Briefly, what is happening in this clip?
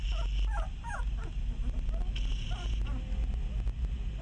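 Litter of 20-day-old Border Collie puppies whimpering and squeaking.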